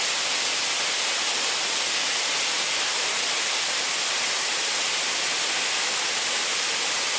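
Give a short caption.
A 15-metre mountain waterfall pouring steadily down layered shale into a rocky pool, heard up close as a loud, even rush of falling water.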